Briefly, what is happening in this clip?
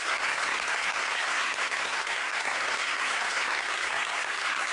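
Applause: many hands clapping densely and steadily, merging into an even wash with no single claps standing out.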